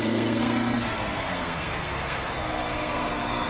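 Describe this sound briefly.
Dirt bike engine running as the bike is ridden, mostly at a steady pitch.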